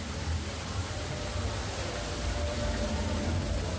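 Steady hiss of falling water from an artificial cave waterfall over a continuous low rumble, with a faint held tone in the second half.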